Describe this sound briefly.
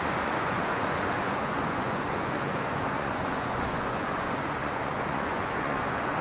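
Glacial meltwater stream rushing and foaming over rock slabs in a steady, unbroken rush of water.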